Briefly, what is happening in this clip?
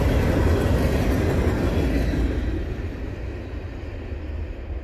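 Freight train tank cars rolling past: a steady heavy rumble with the clatter of steel wheels on the rails.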